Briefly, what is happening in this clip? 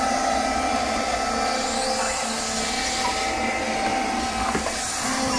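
Handheld cordless window vacuum running, a steady motor whine as it is drawn across a porthole's wet glass.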